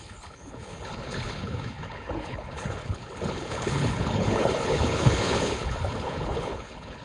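Outdoor noise of wind and water at a waterhole where elephants are drinking and bathing. It swells for a couple of seconds midway, then drops back.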